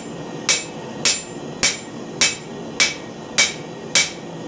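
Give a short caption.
Hand hammer forging a glowing bar of tough high-carbon steel on an anvil.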